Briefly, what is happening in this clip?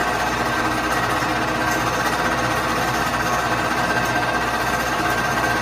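Keystone K-502 8mm movie projector running, a steady mechanical whirr with an even hum from its motor and film transport.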